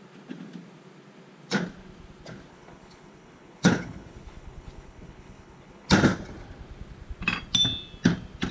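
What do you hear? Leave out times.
Metal engine parts clinking and knocking as they are handled and set down on a workbench.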